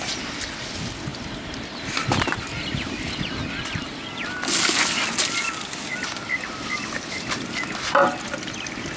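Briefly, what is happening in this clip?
Soaked rice being poured in several bursts from a steel bowl into a large pot of boiling biriyani stock: short hissing pours with splashes, and a couple of knocks.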